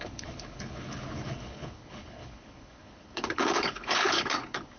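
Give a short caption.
Metal-on-metal clinks and clatter of steel tooling being handled on a mini lathe: the toolpost drill taken off and the three-jaw chuck loosened with its chuck key. Scattered sharp clinks.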